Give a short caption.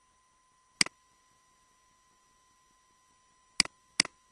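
Computer mouse button clicks: five sharp clicks, in two close pairs with a single click between them, each a quick press-and-release snap. A faint steady electrical tone runs underneath.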